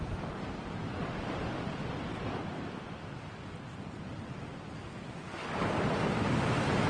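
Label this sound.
ocean waves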